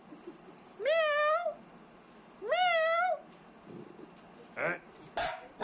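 A muzzled small white spitz-type dog gives two long, high-pitched cries about a second and a half apart. Each rises at the start and is then held with a wavering pitch. Shorter, sharper sounds follow near the end.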